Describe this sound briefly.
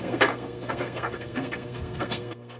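Hand-tool work on the edge of a steel car fender: irregular scraping strokes and sharp metal clicks over a steady low hum.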